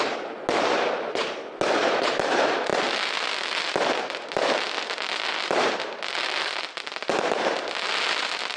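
A Benwell 'Fire in the Hold' 26-shot firework cake firing: sharp bangs about once or twice a second, each followed by the hiss of a breaking shell. From about two and a half seconds in there is dense crackling, and the sound dies away at the end.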